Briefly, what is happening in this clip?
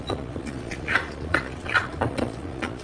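A spoon stirring thick semolina-and-yogurt batter in a bowl.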